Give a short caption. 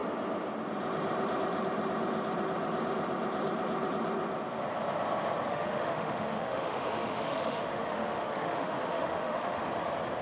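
Diesel engine of a Class 43 HST power car, an MTU V16, running loud close by as the train moves, with a steady engine drone.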